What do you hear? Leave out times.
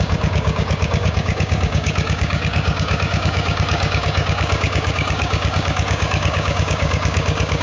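Single-cylinder diesel engine of a Kubota RT140 Plus–powered hand tractor running steadily, with fast, even firing pulses.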